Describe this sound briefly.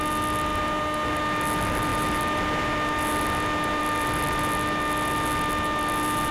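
Skysurfer glider's electric motor and pusher propeller running steadily in flight, heard from on board as a constant whine over rushing wind.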